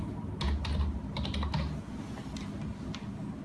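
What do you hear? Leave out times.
Typing on a computer keyboard.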